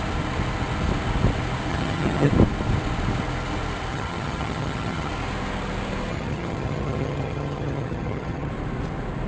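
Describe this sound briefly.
A 2005 Holden Commodore's 3.6-litre Alloytec V6 running steadily in Park.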